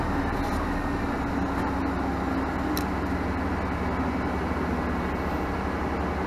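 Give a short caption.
Cabin noise of a 2017 Nova Bus LFS diesel city bus under way: a steady low engine and road rumble.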